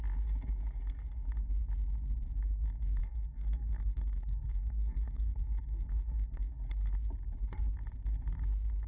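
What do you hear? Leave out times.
Wind buffeting the microphone of a bicycle rider's camera.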